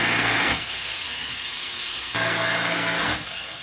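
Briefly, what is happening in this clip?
Cordless drill spinning a diamond-tipped tile bit into a ceramic wall tile at the grout line, on plain rotation with no hammer action.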